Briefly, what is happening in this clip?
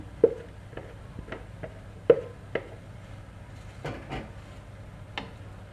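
Wooden spatula knocking and scraping against a bowl and a wok as shredded cabbage is pushed into the pan: a string of light irregular knocks.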